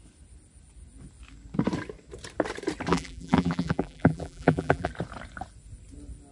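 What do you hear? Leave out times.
Close-up handling noise.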